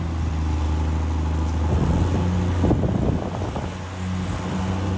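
White 2-135 tractor's Perkins V8 diesel running under load, with dark exhaust smoke from the stack: a steady low drone that gets rougher and louder in the middle and cuts off suddenly near the end.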